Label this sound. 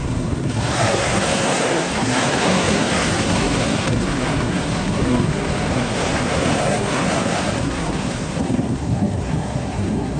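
surf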